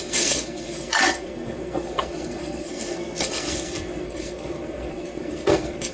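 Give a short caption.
Cloth and plastic sheeting rustling as a small top-loading washing machine is covered.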